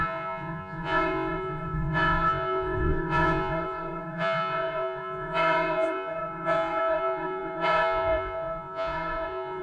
troisvierges, church, bells
The church bells of Troisvierges. Here a recording of the 6pm bell play.
Troisvierges, Kirche, Glocken
Die Kirchenglocken von Troisvierges. Hier das Glockenspiel von 6 Uhr abends.
Troisvierges, église, cloches
Les cloches de l’église de Troisvierges. Voici l’enregistrement du carillon de 18h00.
Projekt - Klangraum Our - topographic field recordings, sound objects and social ambiences